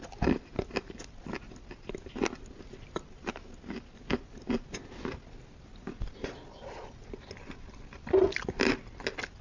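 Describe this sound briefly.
Close-miked biting and chewing of crumbly shortbread: a dense run of crunches and mouth clicks.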